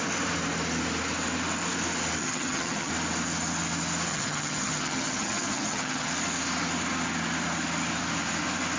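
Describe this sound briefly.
Zoomlion rice combine harvester running under load while it cuts and threshes rice: a steady engine hum with even machinery noise over it.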